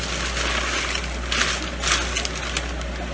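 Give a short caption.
Packing paper and stuffing rustling and crinkling in a cardboard shipping box as it is unpacked by hand, in short scattered bursts over a steady low hum.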